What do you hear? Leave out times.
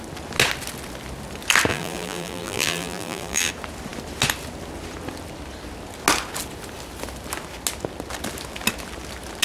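Axe chopping into a small standing tree trunk.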